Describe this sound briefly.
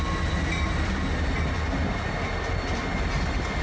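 Freight train with diesel locomotives passing close by, the engines a steady low rumble with the rolling of the cars.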